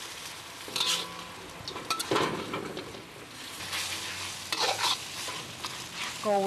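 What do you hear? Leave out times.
Vermicelli noodles sizzling in a hot wok as they are tossed and stirred, with a steady frying hiss.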